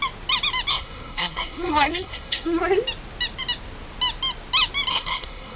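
Small dog whining in rapid, short, high-pitched squeaks, several a second, with two longer, lower drawn-out sounds about two and three seconds in.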